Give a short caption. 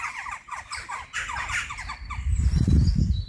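A colony of cliff-nesting birds calling from holes in a limestone rock face.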